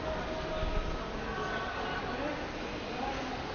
Nightlife in front of Cafè a Brasileira, 2am